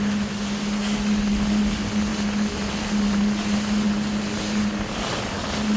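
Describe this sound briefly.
Jet ski engine running steadily at cruising speed.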